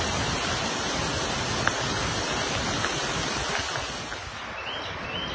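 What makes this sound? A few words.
ambient noise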